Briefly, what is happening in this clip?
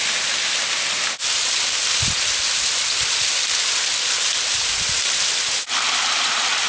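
Rainwater runoff flowing over volcanic rock slabs in a ravine bed, a steady rushing trickle. The ravine carries water only after days of heavy rain.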